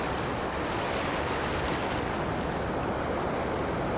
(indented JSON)
{
  "title": "壯圍鄉過嶺村, Yilan County - sound of the waves",
  "date": "2014-07-26 14:49:00",
  "description": "Sound of the waves, In the beach\nZoom H6 MS+ Rode NT4",
  "latitude": "24.76",
  "longitude": "121.82",
  "timezone": "Asia/Taipei"
}